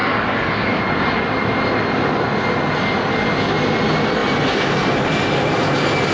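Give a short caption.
Four-engine Airbus A340 jet airliner passing low overhead on landing approach with gear down: a steady jet roar that swells to its loudest as the plane goes over.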